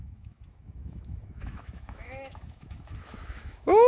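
Dull, irregular hoofbeats of a pony cantering on grass, with low rumble. There is a faint short call about halfway through and a loud, short shout that rises then falls just before the end, as the pony takes off over a jump.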